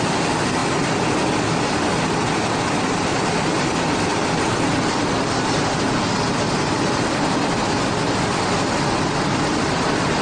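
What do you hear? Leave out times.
Steady, even rushing noise of a french fry processing line's machinery and running water, with no distinct hum, beat or strike.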